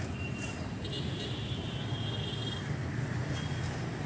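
Steady low engine hum in a haze of street traffic noise. A faint high tone joins about half a second in and lasts about two seconds.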